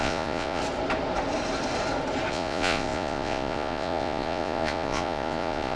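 Drain inspection camera's push cable being drawn back up a roof drain stack: a steady rumbling rattle with a faint hum and scattered sharp clicks, one louder click about two and a half seconds in.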